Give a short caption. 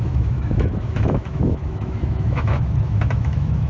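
Wind rumbling on the microphone aboard a moving boat.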